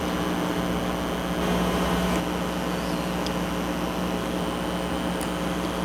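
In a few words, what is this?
background hum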